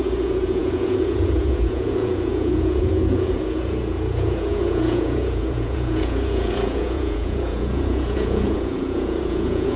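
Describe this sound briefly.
Electric rotary carpet-cleaning machine running steadily on carpet for low-moisture cleaning: a constant motor hum over a low rumble.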